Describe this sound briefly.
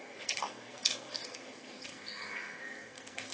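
Hand-eating sounds: fingers mixing rice and fish curry on a steel plate, with scattered sharp clicks of fingers against the metal and chewing.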